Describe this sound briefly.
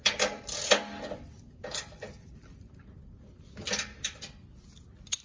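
Metal hand tools clinking and rattling: a socket, extension and ratchet handled and fitted to a bolt, in four short bursts of clicks and clinks, some with a brief metallic ring.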